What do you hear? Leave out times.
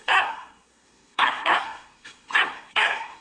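Husky puppy barking playfully: short barks in bursts of one to three.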